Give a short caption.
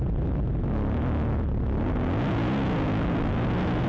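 Kawasaki KX250F four-stroke single-cylinder dirt bike engine revving hard and rising and falling in pitch as the rider works the throttle and gears around a motocross track, loud throughout.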